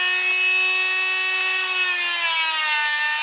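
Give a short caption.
Electric power saw running continuously and cutting wood.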